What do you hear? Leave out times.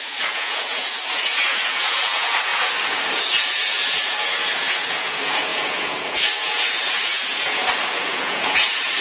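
Steady loud din of a steel tube mill and automatic tube bundling line running.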